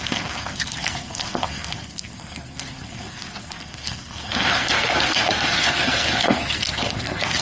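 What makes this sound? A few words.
water splashing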